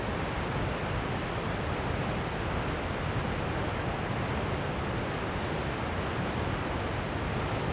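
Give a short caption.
A large waterfall's falling water making a steady, even rushing noise.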